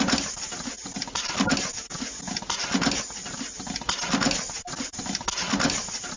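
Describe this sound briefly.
Automatic wire crimping machine cycling.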